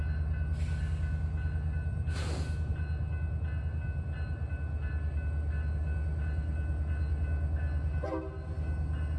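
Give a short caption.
Grade-crossing warning bell dinging at an even pace while a BNSF diesel locomotive's engine rumbles heavily as it rolls slowly through the crossing, with a few short hisses.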